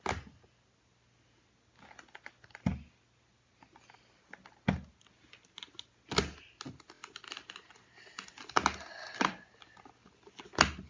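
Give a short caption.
Irregular clicks, taps and soft thumps of a plastic baby doll being handled and dressed.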